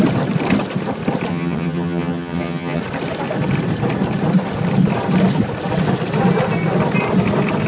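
Car driving slowly on a rutted dirt road, heard from inside the cabin: a steady rough rumble of tyres and suspension, with an occasional knock from a bump, one loud about half a second in.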